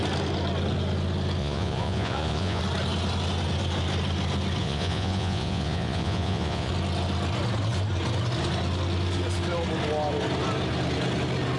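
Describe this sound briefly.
Mud truck engines running unevenly amid crowd voices.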